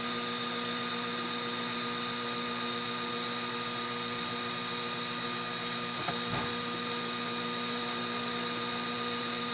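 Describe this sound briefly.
Homemade DIY 3D printer running during a print: a steady hum made of several held tones.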